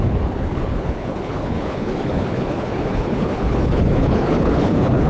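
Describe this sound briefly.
Sea waves breaking and washing over the concrete armour blocks of a breakwater.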